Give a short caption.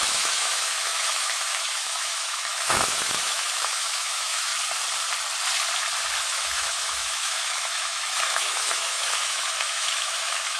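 Turmeric-and-salt-rubbed fish pieces frying in hot oil in a kadai: a steady sizzling hiss.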